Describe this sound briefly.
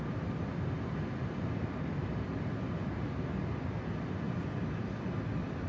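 Passenger-cabin noise of an Embraer ERJ170/175 airliner: a steady, even rush of engine and air noise, strongest in the low range, with faint steady tones above it.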